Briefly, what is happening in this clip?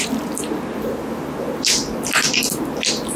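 Soft, wet reclaimed clay squelching under a hand as it is scooped, pressed and spread over plaster batts. The squelches and wet smacks come short and irregular, some in quick clusters.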